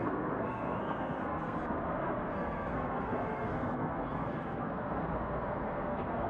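Steady engine and road noise inside a moving coach bus.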